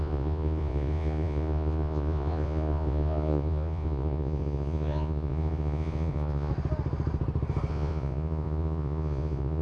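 Motorcycle engine idling close by with an even, steady beat, and faint voices in the background.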